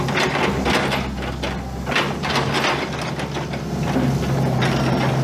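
Kubota KX080-3 excavator's 3.8-litre four-cylinder diesel running steadily, with irregular metallic clanks and rattles over it.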